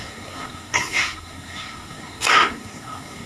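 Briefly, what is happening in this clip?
A few short scrapes and knocks of a metal spatula on a hot griddle (tawa) as a spinach paratha is turned and pressed.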